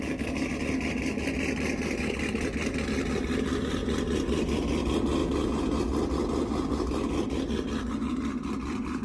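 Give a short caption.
GMC Sierra's LS V8 idling through a resonator-deleted exhaust with an X-pipe and Corsa Extreme mufflers: a steady, pulsing exhaust note that swells and eases a little in loudness.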